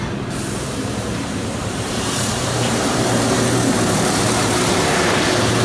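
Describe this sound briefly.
Road traffic passing close: a car and a double-decker tour bus driving by.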